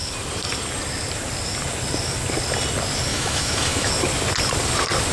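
Insects chirping in a faint, high, evenly repeating pulse, about two chirps a second. A few sharp clicks come about four and a half seconds in.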